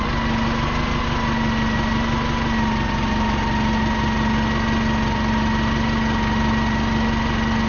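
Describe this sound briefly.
1998 New Flyer C40LF bus's rear-mounted natural-gas engine cold-started.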